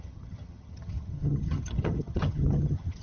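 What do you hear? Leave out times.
Footsteps and soft clicks.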